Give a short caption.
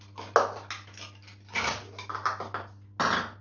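Kitchen dishes (small steel bowls and containers) clinking and knocking against each other and the counter as they are handled and set down: irregular clatter, some clinks ringing briefly.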